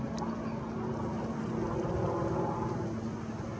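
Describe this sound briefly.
Military helicopter circling low overhead.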